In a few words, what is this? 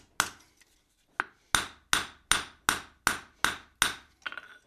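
hammer on anvil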